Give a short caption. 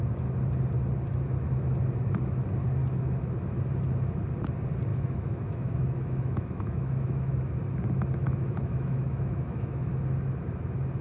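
Steady road and engine noise heard inside a car cabin at highway speed, with a strong low hum.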